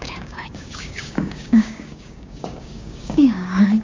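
A woman's soft, whispered voice murmuring, with a longer hummed 'mm' near the end.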